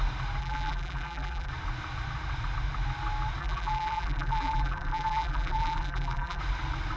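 Hang-gliding audio variometer beeping in short, evenly spaced pips, a little over one a second, creeping slightly higher in pitch. The beeping marks the glider climbing in lift. Under it, heavy wind rumble on the microphone from the airflow in flight.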